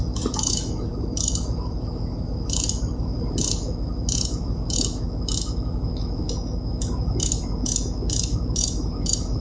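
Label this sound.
ratchet wrench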